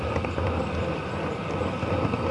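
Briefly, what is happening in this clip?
Model freight train running around a layout, heard from a car in the train through an action camera's waterproof case: a steady rumble of wheels on the track with motor hum.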